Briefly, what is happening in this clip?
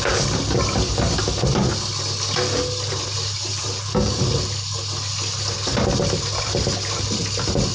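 Kitchen tap running steadily into a stainless steel sink while a plastic washing machine detergent drawer is rinsed by hand under it, with frequent irregular knocks and clatters of the plastic against the sink.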